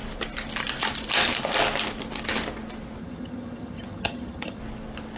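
A stack of glossy hockey trading cards being flipped through by hand: a quick run of rustling and sliding strokes of card against card over the first two and a half seconds, then a few faint clicks.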